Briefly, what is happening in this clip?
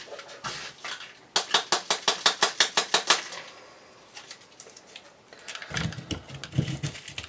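A knife cutting and scraping at a firework shell's paper casing by hand.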